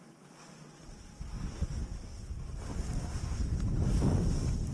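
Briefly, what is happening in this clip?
Wind rushing over an action camera's microphone as a skier picks up speed downhill, with skis scraping over wind-crusted snow.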